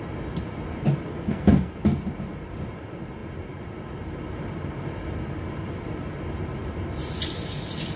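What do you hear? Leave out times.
Kitchen sounds.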